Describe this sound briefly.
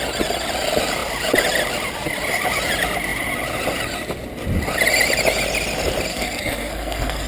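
Small radio-controlled truck's electric motor and gears whining, the pitch rising and falling again and again as it speeds up and slows. A low rumble runs underneath, with a few clicks.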